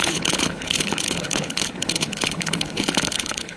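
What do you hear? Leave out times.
Mountain bike rattling and clattering over a rough dirt trail, with a continuous run of knocks and jangles and tyre noise on the ground.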